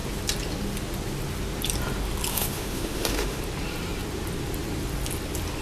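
Crispy fried chicken wing coated in nacho cheese sauce being bitten and chewed close to the microphone, with several short crisp crunches.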